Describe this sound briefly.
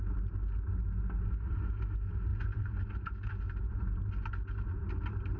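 Inside the cabin of a 1997 Hyundai Excel rally car: its SOHC four-cylinder engine running hard at stage pace over a dirt road, under a steady low road rumble.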